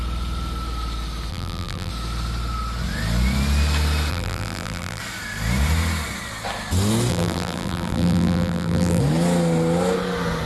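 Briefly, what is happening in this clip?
BMW E36 3 Series Touring engine running through a custom stainless-steel exhaust, idling with repeated throttle blips that rise and fall.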